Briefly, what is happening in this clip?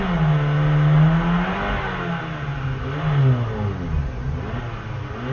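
An old sedan's engine revved up and down repeatedly, its pitch rising and falling over and over.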